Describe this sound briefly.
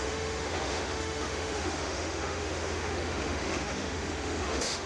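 Demolition-site machinery: heavy diesel plant running steadily with a low drone.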